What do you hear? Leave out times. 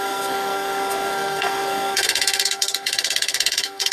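Plastic housing of a Makita 1902 electric planer being handled and worked apart by hand.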